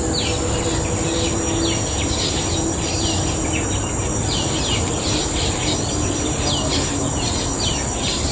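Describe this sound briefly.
Tropical forest ambience: a steady high-pitched insect drone, with many short, falling bird chirps repeating throughout over a low background rumble.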